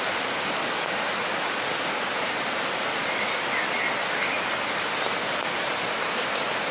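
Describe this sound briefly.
Steady rain falling, with a few sharp taps of drops hitting nearby, and a few faint, short, high chirps from birds.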